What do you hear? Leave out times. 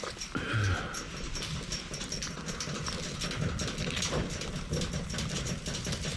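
Domestic tom turkeys strutting over dry leaf litter.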